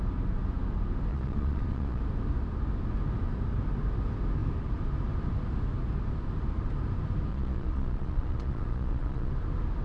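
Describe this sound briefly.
Inside the cabin of a Mercedes 190D 2.5 Turbo (W201), its five-cylinder OM602 turbodiesel running with road noise while driving at speed.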